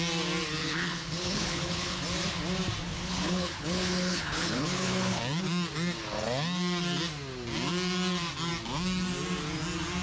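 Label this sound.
dirt bike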